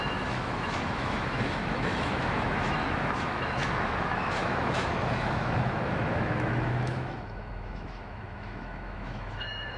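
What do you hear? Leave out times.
Freight train cars rolling past on the rails, with a dense rumble and rapid wheel clicks.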